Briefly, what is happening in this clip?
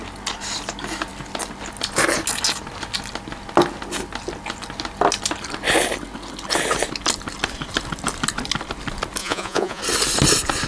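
Eating sounds at a meal: chopsticks and spoons clicking against porcelain bowls, with chewing. The clicks are light and scattered.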